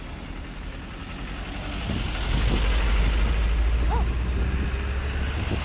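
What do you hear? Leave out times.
Convoy of water tanker trucks driving past close by, one after another.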